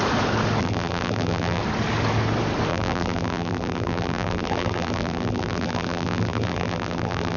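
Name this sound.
boat wake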